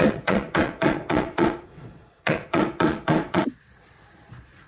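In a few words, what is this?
hand tool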